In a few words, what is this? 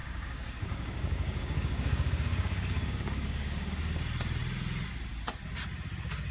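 motor vehicle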